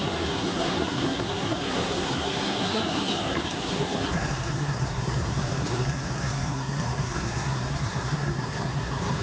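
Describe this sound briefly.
Engine running and tyres rolling over a gravel track, heard from inside a moving off-road vehicle's cab; the engine note shifts in pitch now and then.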